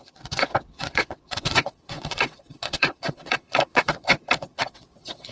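Kitchen knife slicing raw Korean radish (mu) into slabs about 1 cm thick, each stroke ending in a knock on a wooden cutting board. A quick, uneven run of cuts, about four a second, with a short pause near the end.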